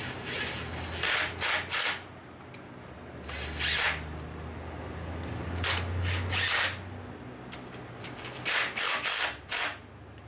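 Cordless drill driving a bolt through a socket extension, in four groups of short trigger pulls, over a steady low hum.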